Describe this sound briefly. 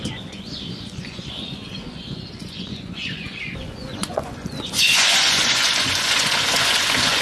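Chicken pieces going into hot oil in a steel karahi.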